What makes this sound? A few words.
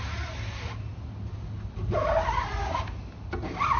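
squeegee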